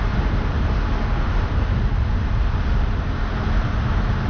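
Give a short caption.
Car driving along at a steady pace: a constant low rumble of tyre, road and engine noise.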